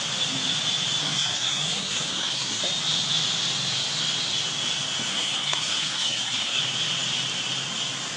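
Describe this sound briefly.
Steady high-pitched drone of insects calling, over faint outdoor ambience.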